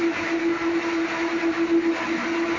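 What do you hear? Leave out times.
Ring spinning frames in a spinning mill running at speed: a loud, steady machine drone with one strong constant hum tone over an even whirring hiss.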